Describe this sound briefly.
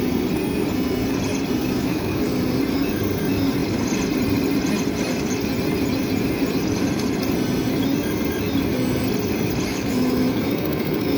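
Tevo Black Widow 3D printer printing: its stepper motors whine, the pitch rising and falling as the print head moves, over the steady hum of the printer's fans.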